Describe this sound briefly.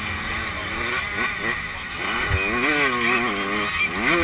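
85cc two-stroke motocross bike engine, heard from the rider's helmet camera, revving up and down as the rider accelerates, shifts and backs off through the corners.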